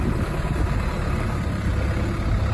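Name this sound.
backhoe loader engine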